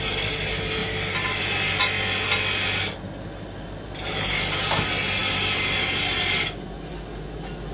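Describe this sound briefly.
Metal lathe running with a steady low hum while a tie rod end clamped on it is machined.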